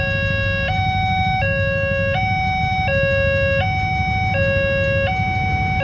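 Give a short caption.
Railway level-crossing alarm sounding a steady alternating two-tone signal, warning that a train is coming.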